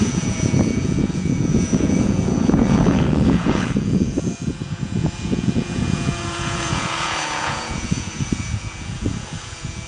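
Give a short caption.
Electric Gaui Hurricane 425 RC helicopter flying with 465-size rotor blades. The rotor noise comes with a steady high motor and gear whine, growing louder and fainter as it passes.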